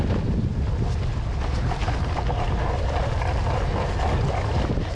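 Wind rumbling on a handlebar-mounted camera's microphone as a cyclocross bike rolls fast down dirt and onto sand, with tyre noise and small rattles from the bike.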